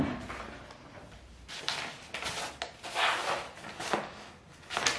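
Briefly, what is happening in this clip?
Handling noise from flat-pack furniture being unpacked: cardboard packaging scraping and rustling, chipboard panels knocking and sliding, and a paper instruction sheet rustling, in a run of short irregular bursts.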